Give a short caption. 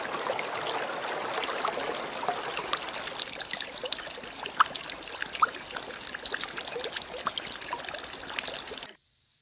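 Small rocky woodland stream trickling and splashing over stones: a steady rush with scattered small plinks.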